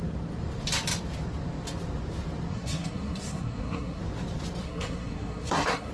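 Galvanized sheet-metal duct extenders being handled: scattered light taps and clinks, then one loud sharp clank about five and a half seconds in. A steady low hum runs underneath.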